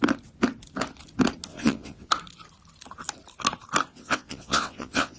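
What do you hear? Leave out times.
A person biting and chewing lumps of chalk close to the microphone.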